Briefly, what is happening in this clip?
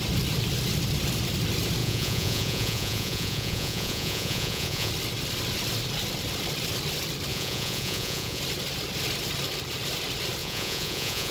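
Heavy rain drumming on a car's roof and windshield, heard from inside the cabin over the low rumble of the car's engine and tyres on the wet road.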